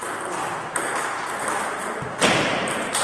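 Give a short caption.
Celluloid-type table tennis balls clicking off bats and tables, a handful of sharp, irregularly spaced clicks.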